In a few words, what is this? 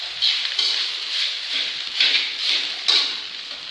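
frying pan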